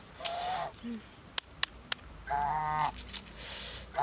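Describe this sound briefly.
Domestic geese honking.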